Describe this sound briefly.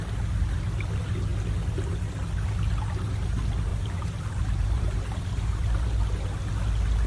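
Water washing and trickling along the hull of a sailing yacht moving slowly under quiet electric motors, over a steady low rumble.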